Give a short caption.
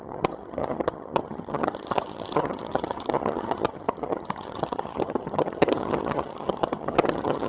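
Many New Year fireworks salvos going off across a city at once: a dense, unbroken run of cracks and bangs with no pause.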